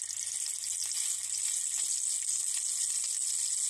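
A small lump of minced-meat stuffing sizzling steadily in hot oil in a nonstick frying pan, with a fine crackle, as a test fry to check the seasoning.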